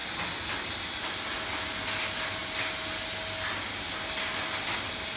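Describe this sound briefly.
A vacuum cleaner running steadily as it draws the air out of an aluminium-foil barrier bag wrapped over a machine.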